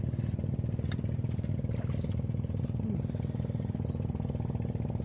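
A small engine running at a steady speed, with a fast, even pulse.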